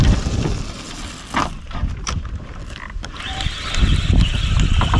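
Wind on the microphone and knocks from handling a fishing rod, then from about halfway a steady high whirr as a spinning reel is cranked to retrieve line.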